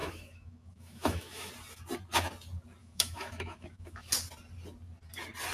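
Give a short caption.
Rustling, bumps and clicks of a phone or webcam being handled close to its microphone, with a couple of brief murmured vocal sounds.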